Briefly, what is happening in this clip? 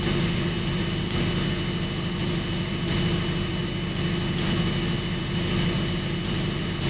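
Computer mouse clicking at irregular intervals, some single clicks and some quick double clicks, as tracking points are placed in software, over a faint steady hum.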